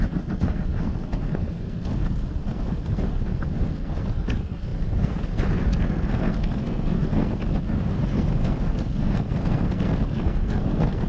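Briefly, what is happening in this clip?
Loud, steady wind buffeting on the microphone of a camera riding along on a moving bicycle, a deep rumble throughout.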